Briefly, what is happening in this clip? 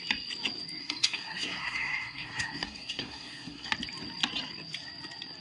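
Metal spoons clinking and scraping against a plastic bowl of green papaya salad as it is scooped up to eat, an irregular scatter of light clicks.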